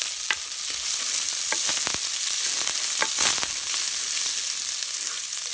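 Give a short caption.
Sliced onions and green chillies sizzling in hot oil in a clay pot, with the clicks and scrapes of a spoon stirring them.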